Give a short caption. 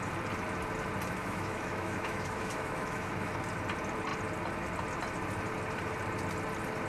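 Small pieces of boiled pork sizzling in hot oil in a frying pan, turned with a spatula, with a few taps of the spatula against the pan.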